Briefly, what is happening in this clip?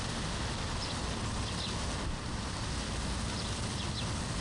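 Steady wind rumbling on the microphone.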